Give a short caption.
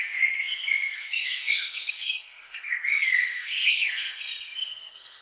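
A dense chorus of small birds chirping and twittering without a break, many calls overlapping.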